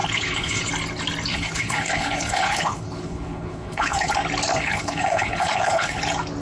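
Water poured in a thin stream from a pitcher into a glass mixing bowl already holding water, trickling and splashing. The pour thins out about two and a half seconds in, picks up again a second later, and stops shortly before the end.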